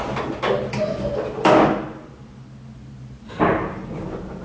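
Elevator's hinged door swinging shut: a few light clicks, then a loud closing thud about two seconds in, and a softer knock a couple of seconds later.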